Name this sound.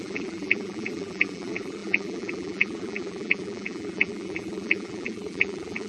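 turn signal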